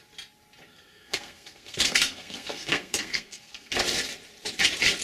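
Footsteps on loose rock rubble on a mine tunnel floor: a couple of light clicks at first, then steady steps a little under one a second from about a second in.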